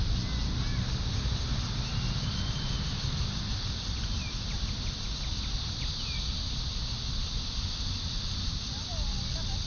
陽明運動公園, Taoyuan Dist. - Walking in the park
Walking in the park, Cicadas, sound of birds, Footsteps, Traffic sound
15 July 2017, 18:50